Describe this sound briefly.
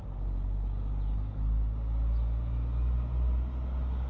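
Kenworth T800 semi tractor's diesel engine running at low speed as the rig pulls a 53-foot trailer past, with a steady deep drone.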